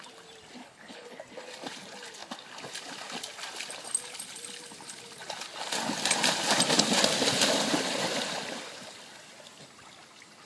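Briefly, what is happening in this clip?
Water splashing and sloshing as a German shepherd and a working cocker spaniel wade and paddle through shallow water.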